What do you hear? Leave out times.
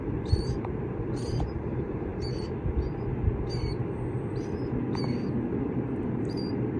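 Baby killdeer chicks peeping.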